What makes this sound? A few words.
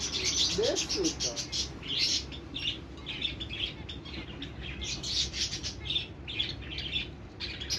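parakeet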